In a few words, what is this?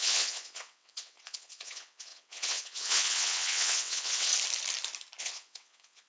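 plastic bag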